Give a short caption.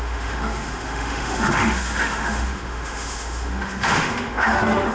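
Wheeled excavator's diesel engine running steadily while its bucket scrapes and knocks through demolition rubble.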